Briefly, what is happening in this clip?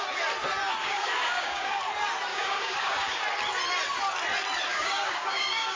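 Arena crowd shouting and cheering during a fight, many voices overlapping at a steady level.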